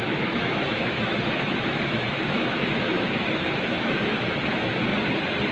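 Steady, even background noise of a factory floor, with no distinct clicks, knocks or motor whine standing out from it.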